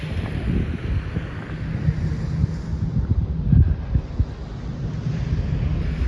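Wind buffeting the microphone in a steady low rumble, with a soft wash of small waves on the beach. There is a single thump about three and a half seconds in.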